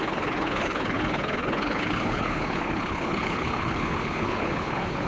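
Diesel engine of a Scania aerial ladder platform fire engine running steadily as the truck drives past close by.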